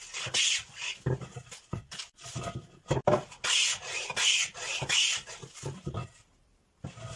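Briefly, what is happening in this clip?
Wooden hand plane pushed in quick repeated strokes along the edge of a board, each stroke a short hissing shave as a curl of wood peels off.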